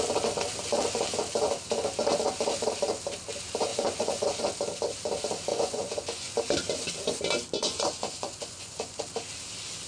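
Metal ladle scraping and clacking rapidly against a wok as egg and rice are stir-fried, over a steady sizzle of hot oil. The ladle strokes thin out near the end, leaving mostly the sizzle.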